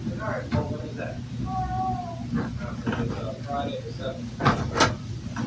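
Light plastic clicks and snaps as the posts and elastic ropes of a toy wrestling ring are handled, the two sharpest about five seconds in. About two seconds in comes a brief, high, meow-like pitched call.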